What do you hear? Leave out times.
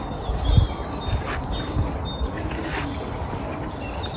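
Songbirds of a spring dawn chorus, short bright phrases repeating throughout from several birds.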